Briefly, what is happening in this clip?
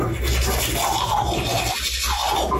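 Teeth being brushed with a toothbrush: faint, irregular scrubbing strokes that keep going.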